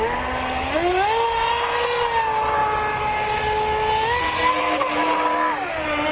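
Feilun FT011 RC speedboat's water-cooled brushless motor whining at speed. The pitch climbs about half a second in as the throttle opens, holds steady, then drops near the end.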